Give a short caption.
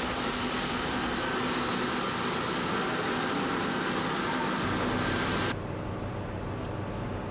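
SNCF BB 17000 electric locomotive running with a steady electrical hum as it moves along the platform.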